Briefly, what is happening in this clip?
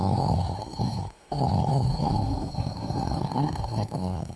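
A man imitating snoring into a handheld microphone.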